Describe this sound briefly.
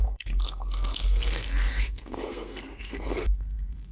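Loud crunching bites into crispy fried chicken and a cheeseburger, with steady chewing between the bites.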